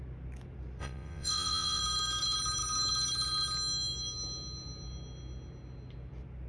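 A bell rings in a rapid trill for about two seconds, then its tone rings on and fades away. A single click comes just before it.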